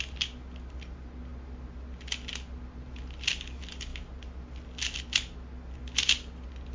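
3x3 speedcube layers being turned by hand through an algorithm: short plastic clicks and scrapes, mostly in quick pairs, about ten turns in all.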